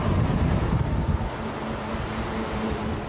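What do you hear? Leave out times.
Diesel city bus and street traffic passing by.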